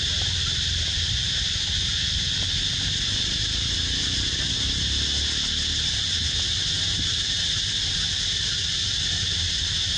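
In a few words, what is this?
insects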